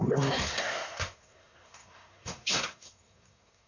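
PVC discharge pipe being worked into the rubber coupling on top of a sump pump: rubbing and handling at first, then a few short knocks of plastic pipe against the fitting.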